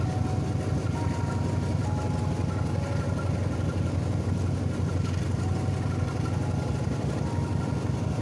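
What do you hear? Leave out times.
Steady running noise of the Matarmaja passenger train heard from a coach window as it moves along the tracks: a continuous low rumble of wheels and engine.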